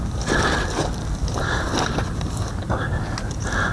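Footsteps on dry grass: a few faint steps about a second apart.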